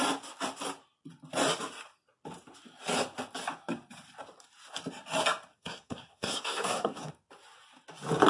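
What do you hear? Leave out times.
Cardboard box being packed and closed, with the flaps scraping and rustling and styrofoam packing rubbing against the cardboard, in a string of irregular short bursts.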